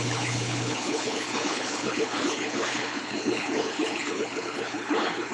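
Aquarium air stone bubbling steadily, a dense stream of bubbles rising and breaking at the water surface. A low steady hum stops about half a second in.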